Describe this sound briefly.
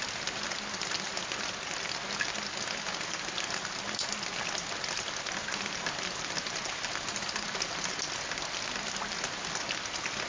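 Steady rain: an even hiss with frequent small drop ticks, a few of them louder than the rest.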